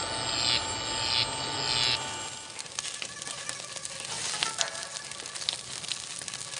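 A steady mechanical whir with a pulse repeating about twice a second runs for the first two seconds, then cuts off. After that, pork belly on skewers sizzles over glowing charcoal, with a steady crackle and scattered sharp pops as fat drips onto the coals.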